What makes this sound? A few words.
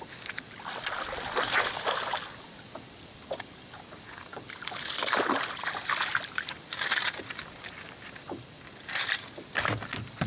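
fish splashing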